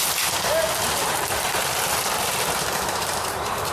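Airsoft guns firing in rattling bursts over a steady rushing noise, with a short voice call about a second in.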